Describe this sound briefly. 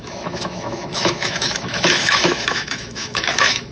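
Paper banknotes and clear plastic binder pockets being handled: faint rustling and crinkling with scattered soft clicks and taps as bills are counted out of a cash envelope and a binder page is turned.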